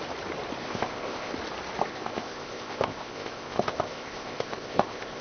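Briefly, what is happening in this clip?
Steady hiss of rain with a scattered patter of sharp drop clicks.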